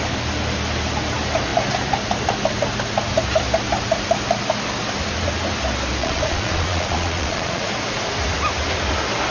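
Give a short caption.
Waterfall: a steady rush of water pouring down over rock.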